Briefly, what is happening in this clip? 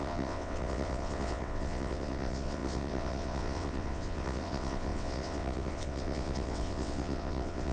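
Tyne and Wear Metro train running along the track, heard from inside the carriage: a steady rumble of wheels on rail with a few faint clicks.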